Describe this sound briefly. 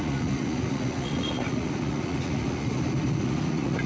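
Steady low background rumble, with a few faint light clicks from raw potato strips being tossed by hand with cornstarch in a steel bowl.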